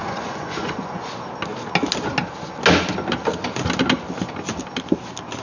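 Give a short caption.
A rod grip being forced by hand along a catfish rod blank: scattered creaks, clicks and knocks as it is pushed and twisted.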